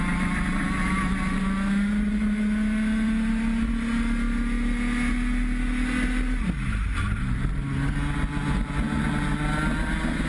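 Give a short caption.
IAME X30 125cc two-stroke kart engine at racing speed, heard from on board the kart.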